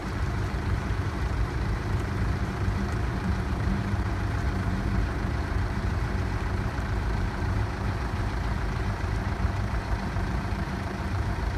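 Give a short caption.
Isuzu road sweeper truck's engine running steadily while its dustbin is hydraulically tilted up for dumping.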